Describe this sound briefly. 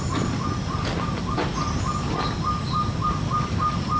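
Hill partridge (puyuh gonggong) calling.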